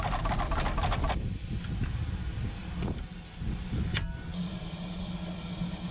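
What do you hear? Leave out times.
Steam whistle on a 3/4-scale Case 65 hp steam traction engine blown by its pull cord.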